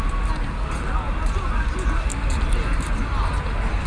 the Bund, Shanghai - environmental sounds
sound of the Boat traveling through, Many tourists, In the back of the clock tower chimes, Binaural recordings, Zoom H6+ Soundman OKM II